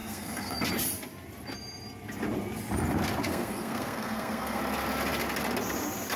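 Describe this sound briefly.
Peterbilt 320 natural-gas garbage truck working its automated side-loader arm: the engine runs under a hydraulic whine that rises and falls as the arm moves, with several sharp bangs as the cart is gripped, lifted and shaken empty over the hopper.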